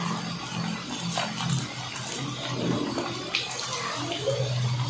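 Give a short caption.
Battered chicken pakoras deep-frying in hot oil in a large iron karahi: a steady bubbling sizzle.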